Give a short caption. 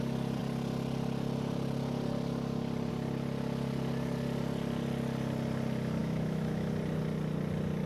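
Small engine of a pump boat running steadily under way, a constant drone at an even pitch.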